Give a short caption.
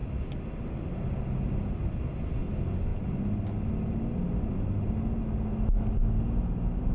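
Heard from inside the cab of a Ram 3500 pickup on the move: steady road noise with the low hum of its 6.7-litre Cummins turbo-diesel.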